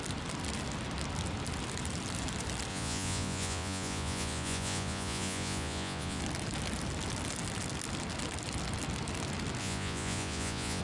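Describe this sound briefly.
Steady low rumble of outdoor city ambience, with a thin hiss above it and no single event standing out.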